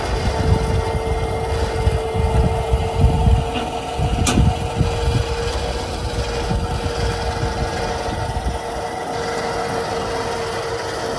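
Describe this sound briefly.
Motorcycle trailer's loading mechanism running with a steady mechanical hum as its cradle lowers the motorcycle, over an uneven low rumble.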